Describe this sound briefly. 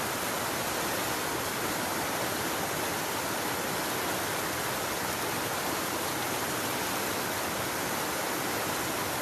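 Shallow river rapids rushing over boulders: a loud, steady roar of white water.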